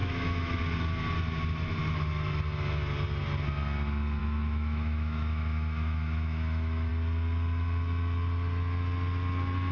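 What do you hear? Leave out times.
Yamaha YZF-R1's inline-four engine running hard in sixth gear at very high speed, with a steady rush of wind.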